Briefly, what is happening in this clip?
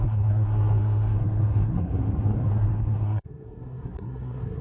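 Small boat's engine running with a steady low drone under wind and water noise.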